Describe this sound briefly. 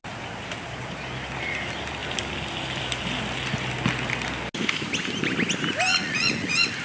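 Bicycle ridden over a dirt track, its tyres rolling on the gravelly surface.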